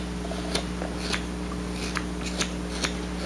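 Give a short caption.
Whittling knife slicing small shavings from a wooden bird carving.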